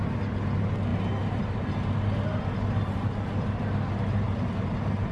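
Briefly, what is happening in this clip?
Steady low machine hum under a constant wash of noise, with indistinct voices in it.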